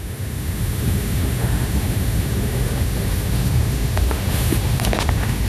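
Low, steady wind rumble on a cell phone's microphone as it is carried outdoors, with faint distant voices and a few sharp clicks about five seconds in.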